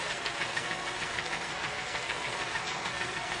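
Tractor engine idling steadily with a fast, even knock.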